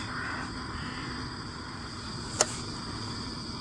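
Steady hiss of a canister camping gas stove burning under a pot of water, with a single sharp click about two and a half seconds in.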